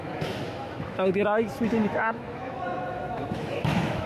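One sharp smack of a hand striking a volleyball near the end, with men's voices calling out around it in a large hall.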